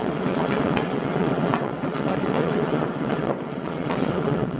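Diesel-hauled passenger train rolling slowly into a station, heard from on the locomotive: a steady rumble with the wheels clattering over the rail joints.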